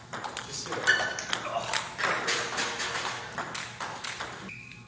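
Table tennis rally: the ball clicking sharply off the paddles and the JOOLA table in quick, irregular succession, stopping shortly before the end.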